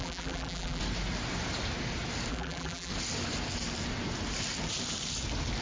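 Street ambience on wet paving: a steady low rumble of traffic, with a few soft scattered scuffs of footsteps.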